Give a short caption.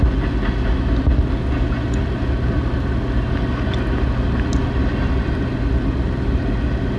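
BNSF manifest freight train rolling past.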